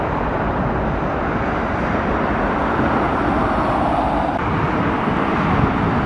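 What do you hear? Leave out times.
Jet engines of a Boeing 737-300 running at taxi thrust.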